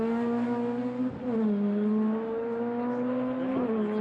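Ford Fiesta rally car's engine accelerating hard, its pitch climbing steadily and dropping briefly at two upshifts, one about a second in and one near the end.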